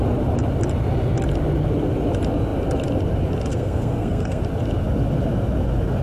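Steady low rumble of idling car and pickup truck engines, with a few faint clicks.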